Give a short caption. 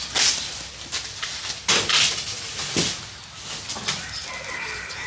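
A caged rose-ringed parakeet thrashing about in fright.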